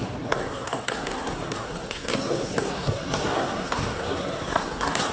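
Celluloid-type table tennis balls clicking off tables and bats in a sports hall: scattered, irregular clicks rather than a steady rally rhythm, with voices murmuring in the background.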